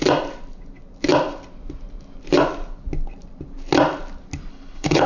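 Kitchen knife chopping a red onion on a wooden cutting board: five sharp knocks about a second apart as the onion is diced very small.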